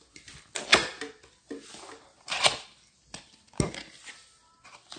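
A cardboard blood pressure monitor box being handled and opened: a few short scrapes and rustles of the cardboard flaps, with one dull knock a little before the end.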